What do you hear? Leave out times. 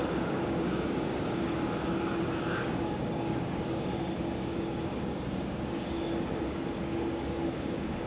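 Boeing 787-8's turbofan engines running steadily at low power as the airliner rolls out slowly after landing: a constant hum and rush with a steady tone. It grows gradually quieter as the aircraft moves away.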